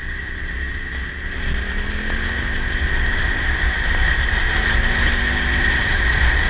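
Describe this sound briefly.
KTM 950's LC8 V-twin motorcycle on the move, heard from the bike: a deep wind rumble with a steady high whine over it, and the engine note rising and falling faintly.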